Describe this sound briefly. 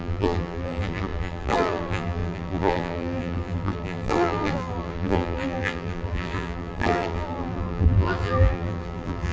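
Tennis rally on a clay court.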